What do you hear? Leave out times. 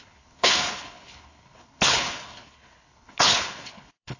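Repeated sharp bangs on a front door, each ringing out briefly.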